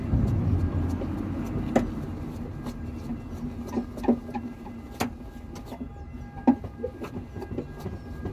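Car scissor jack being cranked by hand under a Fiat Panda: scattered metallic clicks and knocks over a steady low hum.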